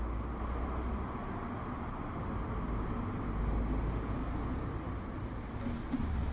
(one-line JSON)
{"title": "ул. Парижской Коммуны, Барнаул, Алтайский край, Россия - Night cicadas", "date": "2018-07-26 02:00:00", "description": "Recorded at 2:00 AM at the old railroad tracks. Cicadas (jr something similar) singing, distant cars passing by, ambient sounds.", "latitude": "53.36", "longitude": "83.78", "altitude": "189", "timezone": "Asia/Barnaul"}